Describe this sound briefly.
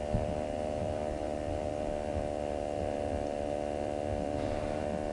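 Steady electrical hum: a constant buzz of many evenly spaced tones.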